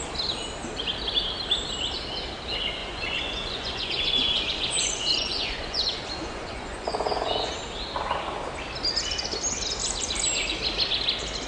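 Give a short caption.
A chorus of songbirds singing together, a steady stream of high chirps and trills.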